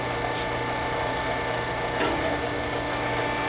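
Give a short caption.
Swisher Mark V vertical-spindle surface grinder running in its automatic cycle: a steady motor hum, with a tone that switches on and off as the grinding head sweeps back and forth.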